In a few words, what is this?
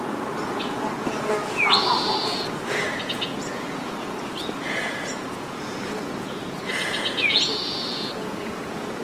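bird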